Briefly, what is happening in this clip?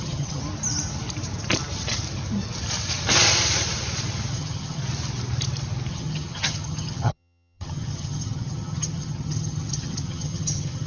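A steady low motor hum.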